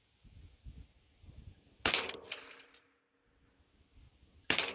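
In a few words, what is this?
rifle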